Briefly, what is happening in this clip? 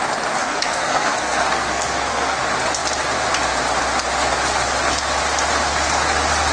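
Heavy rain pouring steadily onto trees and the yard, a dense hiss full of fine drop patter.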